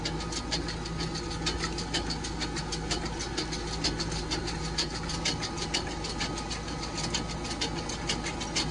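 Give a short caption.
Tractor engine running steadily, heard from inside the cab, with a fast clicking rattle throughout.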